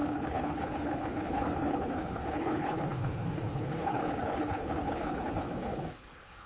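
Small demonstration ramjet engine running with a loud, steady drone that carries a strong hum, cutting off suddenly about six seconds in.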